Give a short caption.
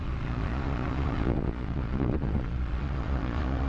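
Motorcycle being ridden, engine running under heavy wind buffeting on the microphone.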